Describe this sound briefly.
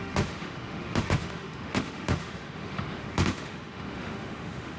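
Aerial firework shells bursting in a steady barrage: dozens of sharp booms, irregularly spaced and sometimes two or three in quick succession, over a continuous low rumble.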